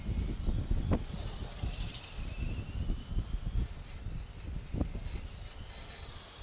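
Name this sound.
RC car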